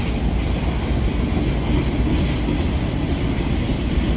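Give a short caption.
Freight train cars rolling past at a distance, making a steady low rumble of wheels on rail, with some wind noise on the microphone.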